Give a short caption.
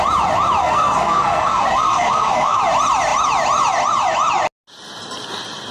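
Emergency vehicle siren in a fast yelp.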